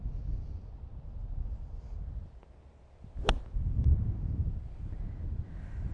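One crisp, clean strike of a Lag Shot wedge on a golf ball about three and a half seconds in, over low wind noise on the microphone.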